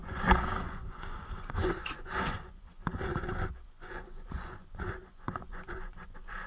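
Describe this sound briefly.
Wind rumbling on the microphone of a camera carried on a ride, with irregular knocks and rattles.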